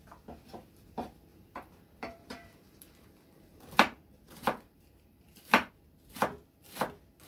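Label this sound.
knife chopping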